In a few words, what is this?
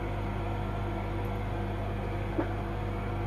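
electrical hum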